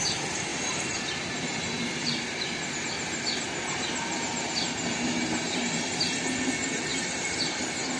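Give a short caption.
RegioJet passenger coaches rolling past with a steady rumble of wheels on rails.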